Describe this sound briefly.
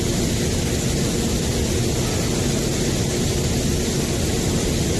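Misting equipment spraying a fine fog: a steady rushing hiss of spray and fan with a low motor hum, unchanging throughout.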